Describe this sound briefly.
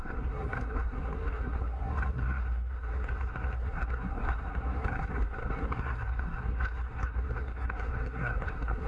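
ATV engine running steadily as the quad rides a bumpy dirt trail, a low drone with frequent small knocks and rattles throughout.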